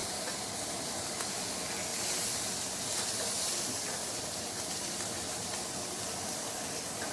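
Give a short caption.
Pork slices sizzling steadily on a hot electric grill plate, with a few sharp clicks from the kitchen scissors and tongs working the meat.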